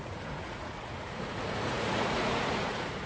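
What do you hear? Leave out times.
Ocean surf.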